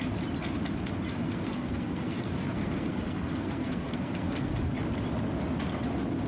Lisbon, Belém, marina - masts in the wind - take two
another recording of the complex jiggling and clanging of the boats rigging in the marina.
Lisbon, Portugal, 27 September 2013, ~13:00